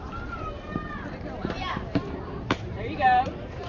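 Voices of players and spectators around a softball field, with a single sharp smack about two and a half seconds in and a loud shout right after it.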